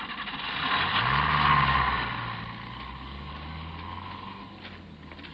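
An open-top Land Rover's engine: a click, then the engine starts and revs up about one and a half seconds in, settles and fades away.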